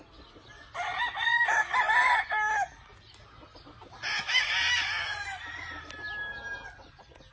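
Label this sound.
rooster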